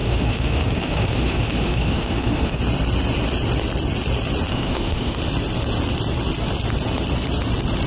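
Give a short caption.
Steady, even crackle of an E7018 stick-welding arc laying a fill pass in a horizontal groove weld: the sound of a stable arc running at a constant length.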